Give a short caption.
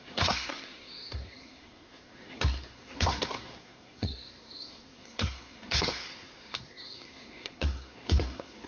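Dry firewood sticks being cracked and snapped.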